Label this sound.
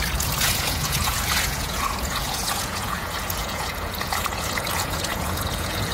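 water trickle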